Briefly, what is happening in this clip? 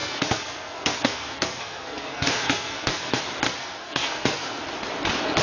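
Kerala vedikkettu fireworks.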